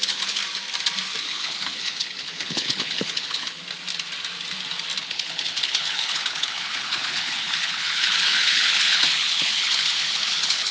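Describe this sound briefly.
Walthers HO scale F40PH model diesel locomotive running along the layout: the steady whirr of its motor and the hiss and rattle of wheels on the rails, with many small clicks over the track.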